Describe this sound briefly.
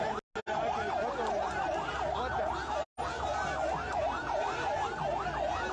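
A fast warbling siren sounds on and on over the noise of a dense crowd.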